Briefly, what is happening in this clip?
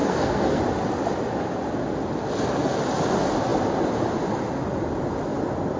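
Small waves breaking and washing up a sandy beach.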